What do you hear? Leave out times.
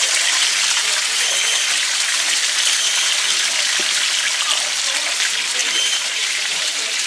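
Oil sizzling and crackling steadily under a large pan of pan-fried dumplings.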